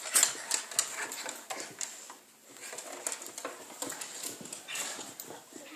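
Dogs play-fighting: a dense run of scuffling clicks and rustles, with dog sounds among them. It drops off briefly about two seconds in.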